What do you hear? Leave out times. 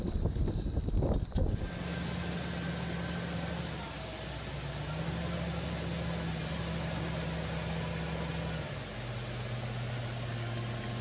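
Mercury Pro XS outboard motor running at speed, pushing the boat along with water rushing and splashing in its wake.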